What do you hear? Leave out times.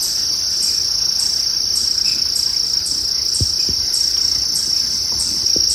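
Crickets chirping in a steady high-pitched chorus.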